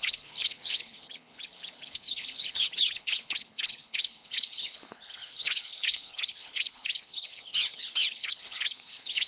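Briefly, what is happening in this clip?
Bar-winged prinia (ciblek) calling busily.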